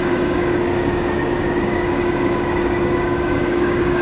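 Steady machine drone in a fiberglass spray-up shop, with a constant low hum and a few fainter higher tones, from the chopper-gun rig and its air-driven equipment.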